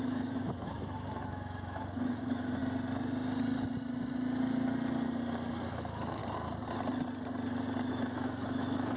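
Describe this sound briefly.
Honda Livo's 110 cc single-cylinder four-stroke engine running as the motorcycle rides a rough dirt track, its note swelling and dropping several times with the throttle.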